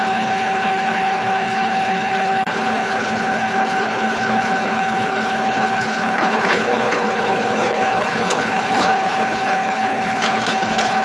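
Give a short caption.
HP Color LaserJet CP2025dn laser printer running off a test page: a steady whine and hum of its motors, with scattered short clicks and ticks from the paper feed.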